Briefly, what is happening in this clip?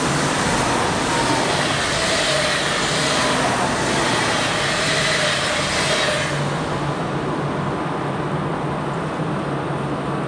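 NS ICM 'Koploper' electric intercity train passing through the station at speed.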